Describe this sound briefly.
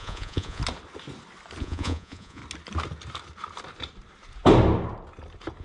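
Footsteps and gear knocking on rubble and a concrete floor, a scatter of short knocks and scuffs.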